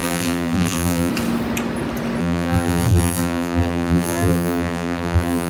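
A few short knocks and metallic clinks of things being handled at a table, the loudest about two and a half seconds in, over a steady low hum.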